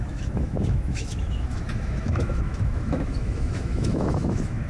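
Steady low rumble of wind and choppy water around a small boat, with irregular small splashes and one sharper knock a little over two seconds in.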